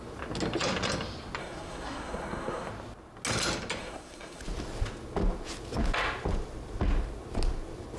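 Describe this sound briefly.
Footsteps and door thumps.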